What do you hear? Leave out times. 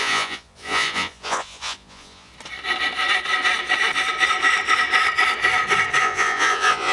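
Hand saw cutting dovetails in a hardwood board: a few short back-and-forth strokes.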